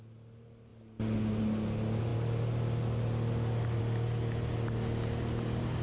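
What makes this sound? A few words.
jet ski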